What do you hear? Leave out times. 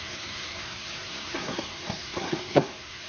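Chicken breast frying in a pan, a steady sizzle.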